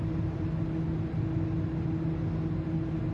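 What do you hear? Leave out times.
Ship machinery running: a deep, steady engine drone with a few fixed humming tones over it, unchanging throughout.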